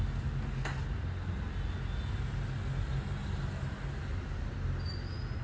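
Steady low background rumble, with a single sharp click about half a second in.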